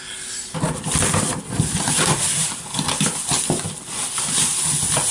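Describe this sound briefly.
Wiping and rubbing the dust off a small portable speaker-radio's casing: a few light taps.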